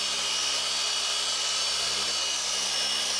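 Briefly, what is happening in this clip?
Griot's Garage BOSS G15 long-throw dual-action polisher running steadily with an orange pad on a gloss-black plastic panel, doing a light cut to take out fine scratches.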